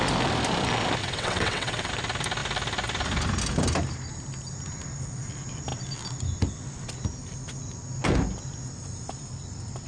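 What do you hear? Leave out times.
Jeep engine running as it rolls up and slows.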